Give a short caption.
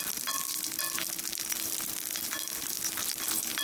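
Pieces of dried beef skin deep-frying in hot oil in a wok, crackling and sizzling as they puff up, while a wooden spatula stirs them.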